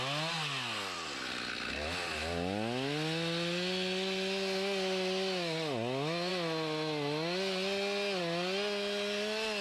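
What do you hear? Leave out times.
Two-stroke chainsaw at full throttle, cutting into the trunk of a dead birch. The engine eases back to idle and revs up again several times.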